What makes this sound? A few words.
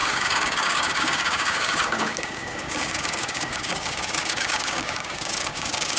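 sanding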